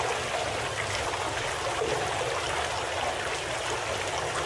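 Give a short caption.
Steady sound of flowing water, an even rushing with fine trickling detail and no change in level.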